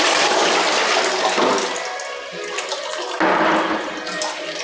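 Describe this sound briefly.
Wall-hung toilet with a concealed cistern flushing.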